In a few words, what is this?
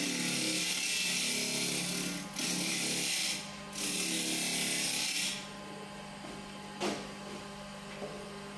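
wood lathe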